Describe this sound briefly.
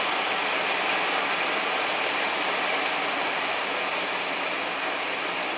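Ice being loaded into a fishing boat's hold: ice tipped from a truck's raised container runs through a loading machine and chute, a steady rushing hiss over a faint machine hum.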